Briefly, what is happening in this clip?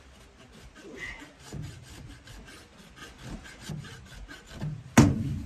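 Farrier's hoof rasp filing a donkey's hoof in repeated short scraping strokes.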